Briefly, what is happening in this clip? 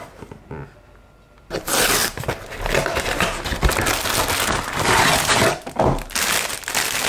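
Foil pastry wrapper crinkling loudly as it is handled and torn open.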